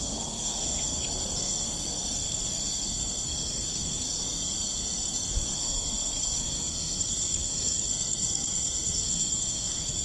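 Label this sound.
cricket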